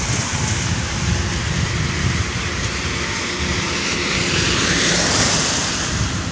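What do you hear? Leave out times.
A car driving past on a dirt road.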